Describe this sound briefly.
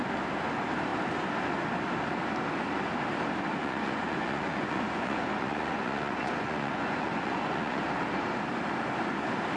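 Steady rushing noise of an airliner cabin in flight, from the jet engines and airflow at cruise.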